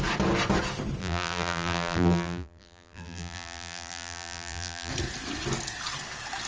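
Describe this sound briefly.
A sponge scrubbing a foamy Turk Classic iron frying pan in a stainless steel sink, in short bursts cut together.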